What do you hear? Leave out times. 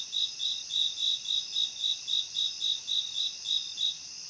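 Singing insects.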